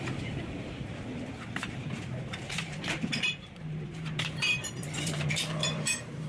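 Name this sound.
metal clinking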